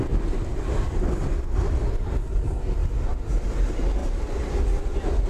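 Washington Metro train running on the track, a steady rumble of wheels on rail.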